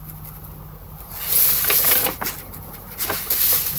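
A sheet of paper rustling as it is handled and moved over the journal pages, in two short spells: about one and a half seconds in, and again past the three-second mark.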